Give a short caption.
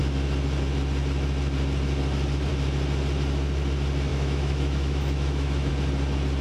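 Motor glider's piston engine running steadily in flight, heard from inside the cockpit as a constant low drone mixed with rushing air noise.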